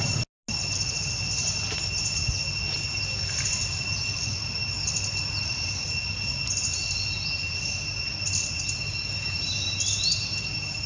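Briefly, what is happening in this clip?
Steady high-pitched drone of forest insects, two even tones held without a break.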